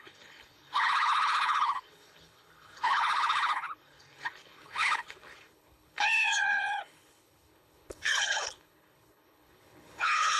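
Domestic cat meowing repeatedly: about seven separate calls of differing length, some short and rough, others drawn out and falling in pitch. The longest meow comes near the end.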